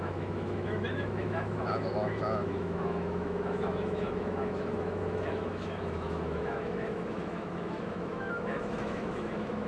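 A moving bus heard from inside the cabin: the engine and drivetrain hum steadily, with passengers' voices in the background.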